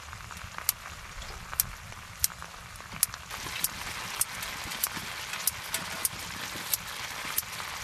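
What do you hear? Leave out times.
Dakgalbi sizzling in a cast-iron skillet over a wood stove, with a steady hiss and many sharp pops and crackles.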